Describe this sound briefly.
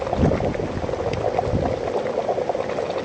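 Geothermal steam vent hissing steadily.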